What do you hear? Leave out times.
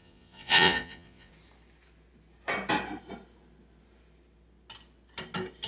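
Ceramic dinner plates being set into the wire rack of a compact countertop dishwasher.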